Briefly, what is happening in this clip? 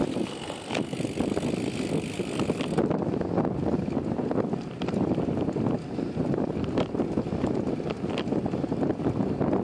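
Bicycle riding noise picked up by a handlebar-mounted camera: a steady rush of tyres on the road and wind on the microphone, with frequent small clicks and knocks from the bike.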